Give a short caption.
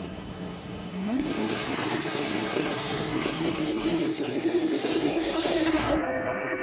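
Snowmobile engines at a grass drag race.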